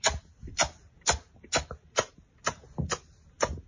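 A row of short, sharp smacking clicks, evenly paced at about two a second, as the paper Tinkerbell cutout gives a kiss to each paper character in turn.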